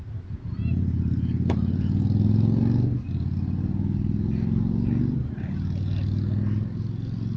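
Engine of a passing motor vehicle starting about half a second in and accelerating, its pitch rising a little in several steps with short breaks between them, typical of gear changes. A single sharp click sounds about one and a half seconds in.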